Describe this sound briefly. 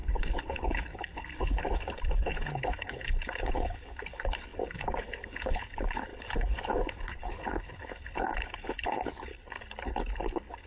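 Muffled underwater sound picked up by a submerged action camera: uneven low thumps and gurgling water with many scattered clicks and crackles.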